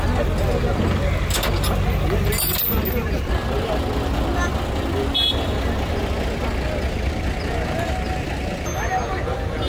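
A lorry's engine running steadily at idle, under a background of crowd voices. A few sharp knocks come about two to three seconds in, and a short high-pitched sound about halfway through.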